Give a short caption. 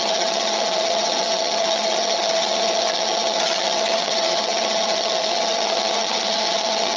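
Steady whirr and hum of a home-movie film projector running.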